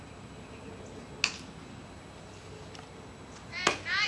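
A softball smacking into a fielder's glove near the end, just after a brief high-pitched sound. A fainter sharp smack comes about one and a half seconds in.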